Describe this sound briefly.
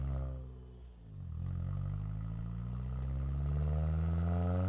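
Alfa Romeo 147 Twin Spark four-cylinder engine through a FORCE-G aftermarket sport exhaust, heard while driving.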